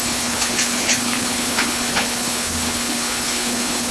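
A handful of short, faint ticks in the first half, over a steady hiss and a low, even hum.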